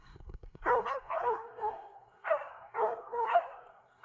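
Mountain cur barking treed, a fast run of sharp barks at about three a second with a short break midway, marking a squirrel up the tree. A brief low rustling noise comes just before the barking starts.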